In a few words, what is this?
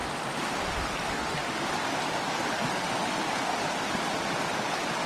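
stream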